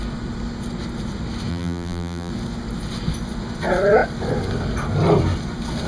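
Seven-week-old Chihuahua/miniature pinscher mix puppy giving a short whimper about three and a half seconds in and a fainter one about a second later.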